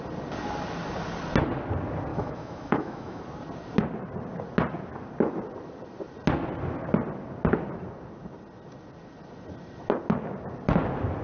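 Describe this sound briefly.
Aerial fireworks shells bursting: about a dozen sharp bangs at uneven intervals.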